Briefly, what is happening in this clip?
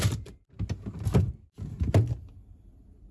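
Plastic refrigerator drawers and food items being handled: repeated thunks and knocks in quick clusters.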